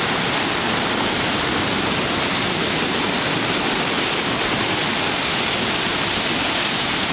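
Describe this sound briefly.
Surf breaking along a sandy, rocky beach: a steady, even wash of noise.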